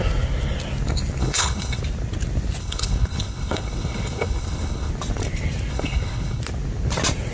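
Sticks being fed into a small folding steel wood-burning camping stove: a few sharp clicks and knocks of wood against thin metal, the loudest about a second in, over a low steady rumble.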